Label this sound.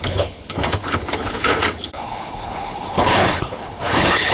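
plumbing tools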